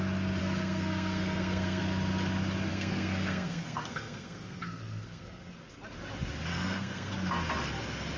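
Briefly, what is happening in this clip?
Heavy truck's diesel engine running steadily under load as the stuck borewell drilling rig truck tries to pull out of soft ground.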